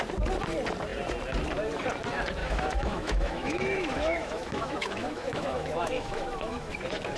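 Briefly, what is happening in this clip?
Outdoor basketball play: a ball bouncing on a concrete court and players' feet running, with sharp knocks scattered throughout over a background of spectators' voices.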